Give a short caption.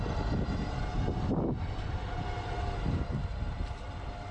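Off-road SUV's engine running steadily, with a constant whine over the drone.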